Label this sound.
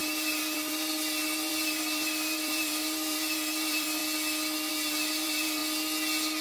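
welding arc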